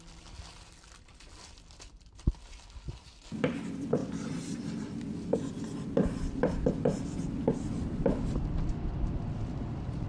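Aluminium foil crinkling faintly as a wrapped sandwich is handled. From about three seconds in, a run of about nine sharp, irregularly spaced clicks or knocks over a steady low hum.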